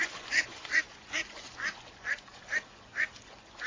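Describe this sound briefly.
Mallard hen quacking in rapid alarm, about a dozen short quacks evenly spaced, as a predatory fish attacks her brood, over the sound of splashing water.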